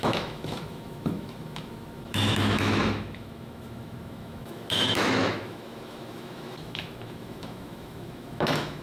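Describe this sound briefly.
Hammering on leather at a workbench.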